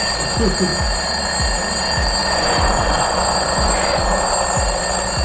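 Three quartz twin-bell alarm clocks ringing at once, each clock's hammer rattling rapidly between the two metal bell cups on its top, very loud.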